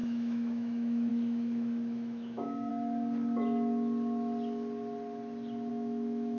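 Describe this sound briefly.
Singing bowls ringing in long sustained tones that pulse slowly as they sound together.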